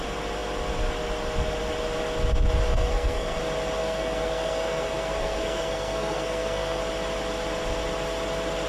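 Ninja Foodi Max Health Grill & Air Fryer running on its grill setting: a steady fan hum with a faint, even whine. A brief low rumble about two and a half seconds in.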